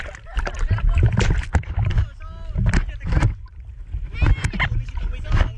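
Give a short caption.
Seawater splashing and sloshing around an action camera held at the surface, with a heavy low rumble of water on the microphone. Voices shout excitedly at times.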